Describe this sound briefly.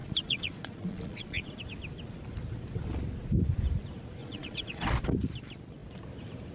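A flock of American goldfinches twittering with short, high chirps while feeding on seed.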